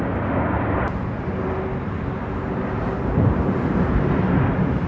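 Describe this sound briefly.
Airbus A350-941 with Rolls-Royce Trent XWB engines passing overhead on approach: a steady jet roar with a low hum that slowly grows louder.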